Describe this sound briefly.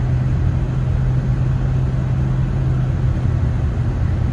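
Car cabin noise while driving on a snow-covered road: a steady low engine hum over rumbling road and tyre noise.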